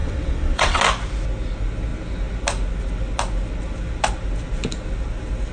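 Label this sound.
makeup case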